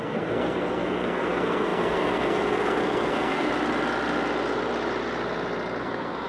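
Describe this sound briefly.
Tractor engine running while it pulls a Rhino rotary cutter (brush hog) through brush and grass.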